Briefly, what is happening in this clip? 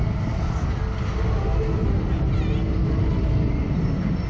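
Steady low rumble of wind buffeting the microphone of a camera mounted on a Slingshot ride capsule as it hangs and sways in the air.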